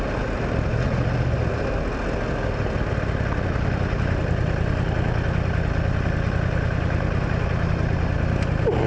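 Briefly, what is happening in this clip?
Yamaha YZF-R1M sport bike's crossplane inline-four engine running under way, with wind rushing past.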